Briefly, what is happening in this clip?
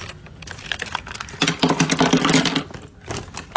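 Stationery kit contents and packaging being handled and unpacked: irregular clicks, light rattles and rustles over a low hum.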